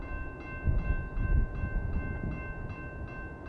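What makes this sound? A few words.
locomotive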